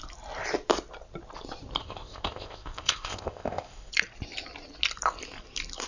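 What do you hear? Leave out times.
Close-miked chewing of rice and chole, with wet mouth clicks and smacks and some crunchy bites.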